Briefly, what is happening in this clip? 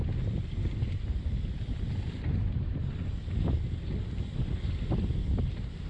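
Wind buffeting the microphone over a continuous low rumble of tyres on a dirt trail, with frequent small knocks and rattles, as from a mountain bike riding fast downhill.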